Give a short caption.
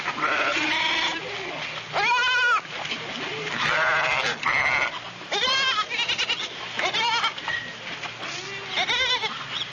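A flock of sheep bleating, many calls overlapping, some long and quavering.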